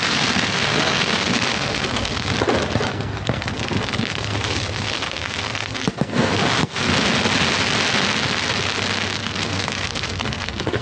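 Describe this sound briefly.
Fireworks display: shells bursting with sharp bangs at irregular intervals, often in quick pairs, over a dense, unbroken crackling noise.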